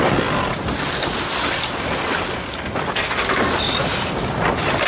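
Canal tour boat under way: steady wind on the microphone and water noise, with a few sharp clicks near the end.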